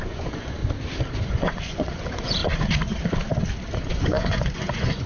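Wind rumbling on the microphone while a bicycle rides over bumpy wet grass, with scattered knocks and rattles from the bike.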